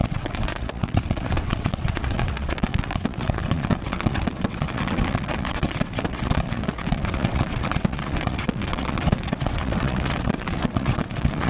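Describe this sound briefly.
Aerial fireworks display: a dense, continuous barrage of bangs and crackling reports with no pause.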